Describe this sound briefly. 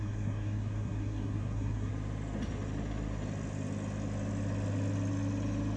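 Farmtrac 26H compact tractor's diesel engine running steadily at an even speed while the tractor drives slowly, pushing snow with a front-loader snow box.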